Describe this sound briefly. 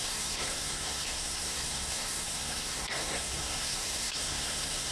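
Chopped capsicum and tomato sizzling in butter in a small non-stick frying pan, with a spatula stirring them: a steady sizzle broken by sharp clicks and scrapes.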